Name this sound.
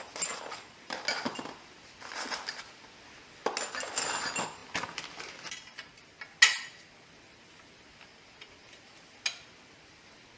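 metal parts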